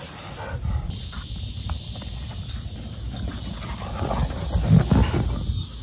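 A bullmastiff and a pit bull mix play-wrestling: scuffling and thumps mixed with short dog vocal sounds, with one louder burst a little past the middle.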